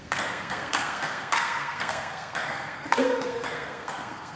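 Table tennis rally: the ball struck back and forth by rubber paddles and bouncing on the table, a quick run of sharp clicks about two a second. Each click rings on in the echo of a large bare room.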